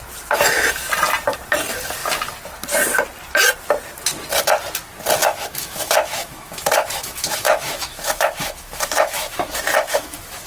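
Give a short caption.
Knife strokes on a wooden cutting board.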